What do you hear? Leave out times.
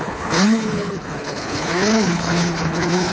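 2017 Yamaha YZ125 two-stroke motocross engine being ridden hard, its pitch climbing and dropping again and again as the rider revs it out, shifts and backs off. Wind rushes over the microphone throughout.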